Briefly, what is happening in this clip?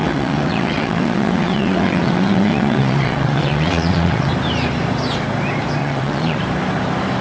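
Small birds chirping, many short high notes and quick descending chirps scattered throughout, over a steady low rumble of road traffic.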